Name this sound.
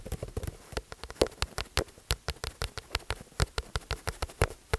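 tapping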